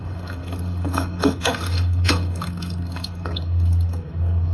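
Metal ladle stirring mutton curry in a pressure cooker: wet stirring of the thick gravy and several sharp clinks of the ladle against the pot, the loudest about two seconds in, over a steady low hum.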